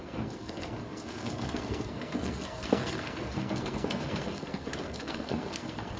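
The small engine of an Easi-Loader Power Barrow micro dumper running steadily as the machine drives along, with scattered ticks and crunches over the top.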